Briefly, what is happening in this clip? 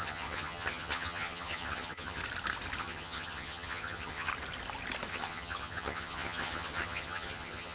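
Shallow forest stream trickling over stones, with a steady high-pitched drone above it.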